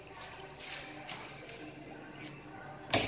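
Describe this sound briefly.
Urinal flush valve worked by its handle: a clunk as it is pressed.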